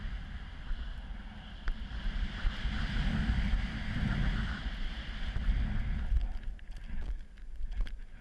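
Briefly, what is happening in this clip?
Wind rushing over a GoPro's microphone as a snowboard runs through powder snow, a steady low buffeting with the hiss of snow under the board and a few brief knocks.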